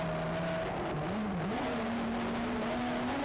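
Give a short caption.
Citroën Saxo autocross prototype's engine running hard under race load, heard on board.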